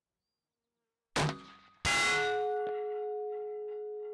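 A rifle bullet striking a hanging steel target plate: two sharp cracks about two-thirds of a second apart, the second followed by a long, slowly fading ring with several clear tones.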